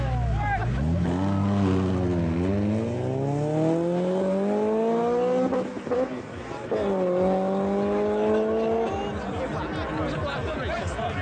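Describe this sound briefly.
Drag-racing cars launching from the line and accelerating hard away: a low engine rumble at the line.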